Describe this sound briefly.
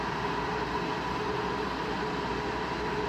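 EU160 (Newag Griffin) electric locomotive standing at the platform with its train: a steady hiss with a couple of steady whining tones that do not change.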